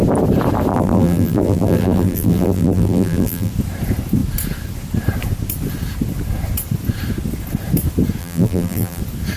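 Bicycle rolling over a rough forest trail: a continuous low rumble broken by many irregular knocks and rattles.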